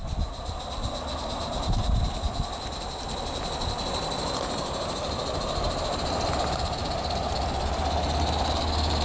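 Live-steam model of the Beyer Peacock locomotive Mannin running with its coaches: a steady steam hiss with rapid, fine exhaust and wheel beats, growing slowly louder as it comes nearer.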